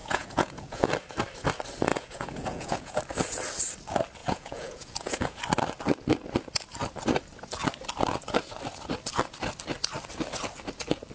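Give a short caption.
Crisp crunching and chewing of frozen, frosty ice, bitten off in clumps by hand and chewed close to the microphone. A dense, irregular run of crackling crunches.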